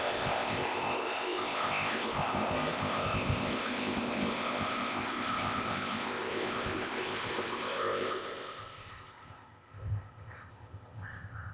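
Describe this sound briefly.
DIY quadcopter spray drone's motors and propellers running in hover, a steady pitched hum that shifts slightly in pitch.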